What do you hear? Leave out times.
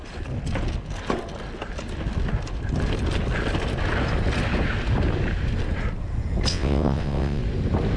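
Mountain bike descending a rough dirt and gravel trail: tyre noise with frequent sharp clicks and rattles from the bike over the rocky ground.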